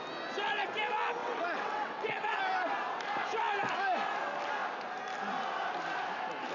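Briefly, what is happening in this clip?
Arena crowd of many voices shouting and calling out at once, swelling a few times, with occasional thuds from the wrestling ring.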